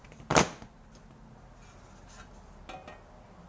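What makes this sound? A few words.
metal panel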